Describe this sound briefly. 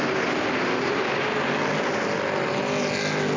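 A pack of Supersaloon dirt-track race cars' V8 engines running together, loud and continuous. Their pitch rises and falls in long swells as the cars accelerate down the straights and back off for the turns.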